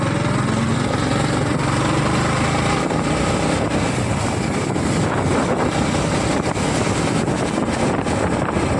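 Motorcycle engine running steadily while riding at low speed on a rough lane, with wind rushing over the helmet-mounted microphone. About three seconds in, the engine's steady note gives way to a rougher, gustier noise.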